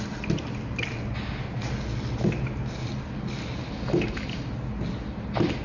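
Plastic ink bottle held upside down in a DTG printer's black ink tank and squeezed to fill it, with a short soft click from the bottle about every second and a half.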